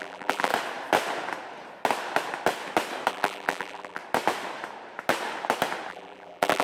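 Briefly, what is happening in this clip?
Fireworks display: shells bursting overhead in rapid, irregular bangs and crackles over a continuous rushing hiss.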